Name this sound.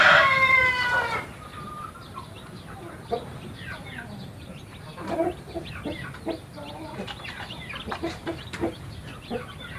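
rooster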